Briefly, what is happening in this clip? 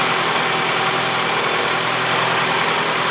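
A Toyota Harrier's four-cylinder engine starting for the first time after a head gasket replacement.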